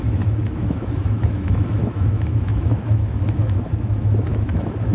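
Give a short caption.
Steady wind rumble on the microphone of a camera riding on a moving road bike, with road and tyre noise.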